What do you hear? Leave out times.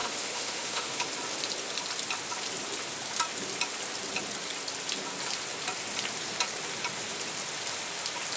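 Steady rain falling.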